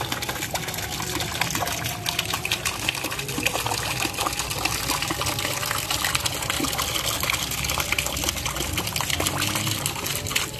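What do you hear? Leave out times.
Water from a small pipe fountain splashing steadily onto the surface of a koi pond, a constant gushing patter.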